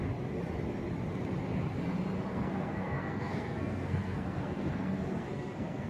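Steady low rumble of an elevated subway train on the track, easing slightly near the end.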